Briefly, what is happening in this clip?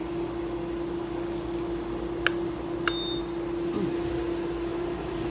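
Candela GentleYAG laser hair removal system running with a steady mid-pitched hum.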